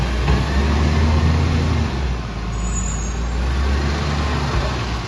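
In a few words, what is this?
garbage truck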